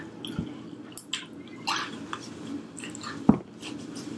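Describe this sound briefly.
Close-up chewing and mouth sounds of a person eating a fried egg roll: irregular short, sharp clicks, crunches and wet smacks.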